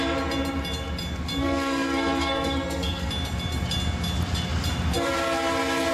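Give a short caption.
Horn of an Elgin Joliet & Eastern SD38-2 diesel locomotive sounding the grade-crossing signal.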